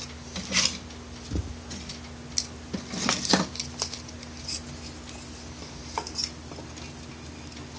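Wood and kindling fire crackling in a rocket heater's feed chamber: scattered sharp pops and snaps, several close together around the middle, over a faint steady low hum.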